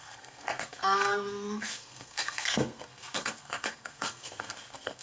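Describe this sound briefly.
Unfinished wooden purse box being handled: scattered sharp clicks and light knocks of wood as its lid is opened and the box is turned over on a craft mat.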